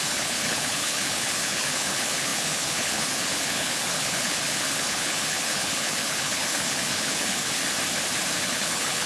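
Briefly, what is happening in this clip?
Waterfall cascading over rock ledges: a steady, unbroken rush of falling water.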